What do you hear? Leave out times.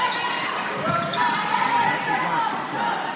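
Indoor volleyball game sound in a large gym: players and spectators calling and shouting, with sharp smacks of the ball being hit.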